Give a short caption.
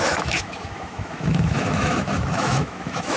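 Cardboard being handled: irregular scraping and rustling of a cardboard shipping box as a boxed toy car is slid out of it, with a few short clicks.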